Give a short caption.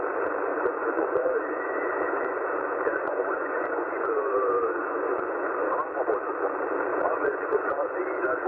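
A CB transceiver's speaker receiving upper-sideband on channel 27: a weak distant station's voice, too buried to make out, under a steady hiss confined to a narrow voice band.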